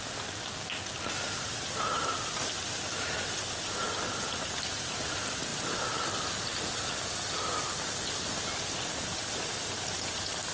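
Battered sausages and loose corn dog batter frying in vegetable oil in a skillet: a faint, steady sizzle with scattered pops.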